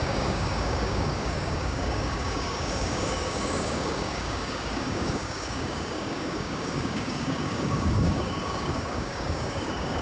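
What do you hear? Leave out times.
Outdoor city ambience: a steady low rumble of urban traffic and machinery.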